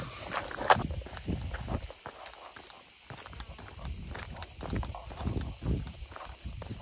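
Footsteps on a dry dirt and gravel track, uneven and irregular, over a steady high-pitched chorus of summer insects.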